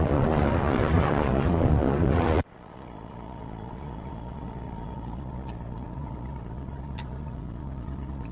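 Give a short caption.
Motorcycle at highway speed.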